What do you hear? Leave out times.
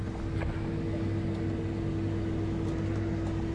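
Case Maxxum tractor's diesel engine running steadily under load, heard from on board as it pulls an offset disc harrow through the soil.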